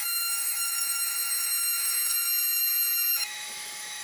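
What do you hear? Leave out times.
AC TIG welding arc on dirty cast aluminium, a high-pitched buzzing whine with the AC frequency set high.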